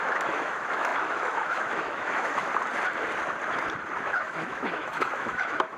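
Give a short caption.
Kayak paddle strokes splashing and river water rushing around a K1 racing kayak, a steady watery noise with irregular sharper splashes.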